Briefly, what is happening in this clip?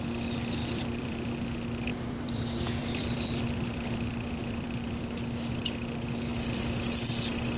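Carbon-steel knife edge scraping across a wet 2000-grit Shapton Pro whetstone in about half a dozen short strokes with brief pauses between: the sharpening stage where the burr is raised and broken off.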